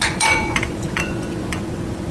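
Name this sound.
pouring water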